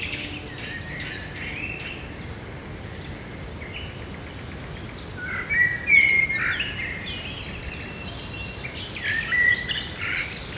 [Hi-MD-recorder Sony MZ-NH900, Beyerdynamic MCE 82]